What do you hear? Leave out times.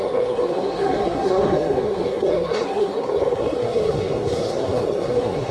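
Kone elevator car running, heard from inside the cab: a steady hum with a faint held whine.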